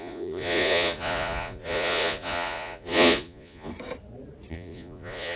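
A woman's hard, hissing breaths through the mouth, about four of them, the sharpest about three seconds in: gasping against the burn of extremely spicy noodles.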